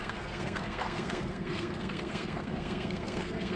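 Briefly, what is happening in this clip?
Steady hum of the outrigger fishing boat's engine running, with wind noise on the microphone.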